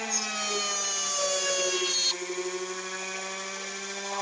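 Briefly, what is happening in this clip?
Air-core motor generator running with a steady pitched whine that slowly rises.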